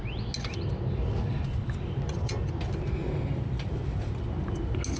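Occasional light metallic clicks of a box-end wrench on the brake caliper's 14 mm banjo bolt as it is tightened, over a steady low hum.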